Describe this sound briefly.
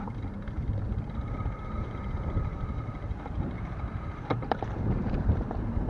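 Bicycle rolling along an asphalt path.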